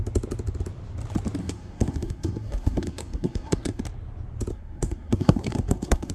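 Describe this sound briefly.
Typing on a computer keyboard: a run of quick, irregular keystrokes with short pauses between bursts of words.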